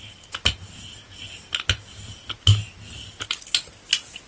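Scattered light clicks and knocks of a hand tool and cardstock on a craft mat as a layer is pressed onto a card base, with one sharper knock about halfway through.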